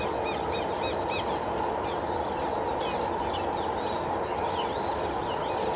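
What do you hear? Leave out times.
Songbirds chirping and trilling, with a buzzy trill now and then, over a steady low rumble from a distant freight train rolling past.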